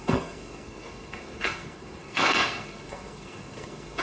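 Containers being moved about inside a refrigerator: four separate knocks and clatters, the loudest a little over halfway through with a short ringing tail.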